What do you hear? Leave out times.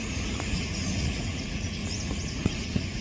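A continuous, dense din of a large flock of birds calling together from the trees.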